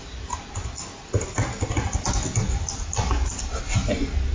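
Typing on a computer keyboard: a run of faint, irregular key clicks as a password is entered.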